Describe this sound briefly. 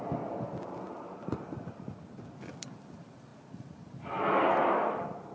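Breathing close to the microphone.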